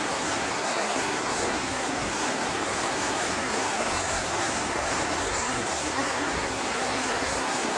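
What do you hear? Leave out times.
River whitewater rapids rushing steadily, a continuous wash of churning water.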